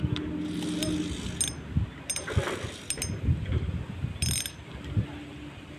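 Spinning fishing reel being cranked, a steady gear whir with several sharp clicks, over dull knocks from handling the rod and boat.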